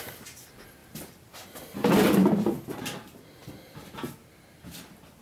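Handling noise: a single short clunk with rustling about one and a half seconds in, then a few faint clicks.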